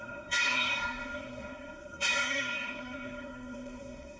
Bugle Call, Rynek, Tarnów, Poland - (668 BI) Hourly Bugle call at Tarnów market square
Binaural recording of an hourly bugle call at market square in Tarnów. Unfortunately it occurred a few minutes earlier than it supposed to.
Recorded with Sound Devices MixPre 6 II and DPA 4560.
województwo małopolskie, Polska, 2 August 2020, 11:57